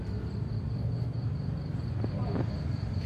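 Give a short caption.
Crickets chirring in one steady high-pitched trill, over a low steady hum.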